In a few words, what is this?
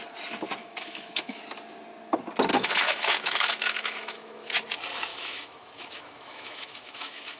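plastic wrap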